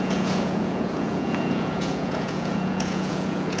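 Light propeller aircraft engine droning at a steady pitch, heard from inside the cabin.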